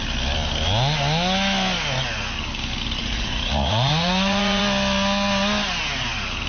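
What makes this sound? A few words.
chainsaw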